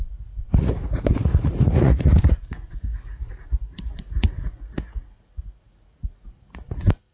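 Rustling and scraping of a clip-on lapel microphone against clothing as the wearer moves, loudest for about two seconds near the start, followed by scattered small clicks and knocks that stop abruptly near the end.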